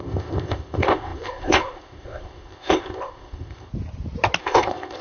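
Sharp strikes of a metal tool on rock, six in all at irregular intervals, the first about a second in and a quick cluster near the end, some with a faint metallic ring; men's voices murmur in between.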